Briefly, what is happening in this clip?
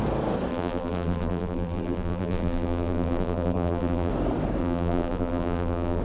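Airboat's engine and big air propeller running loud and steady as the boat comes in to dock.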